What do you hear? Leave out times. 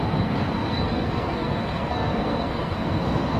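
Jet airliner engines running as planes pass the runway: a steady, loud noise.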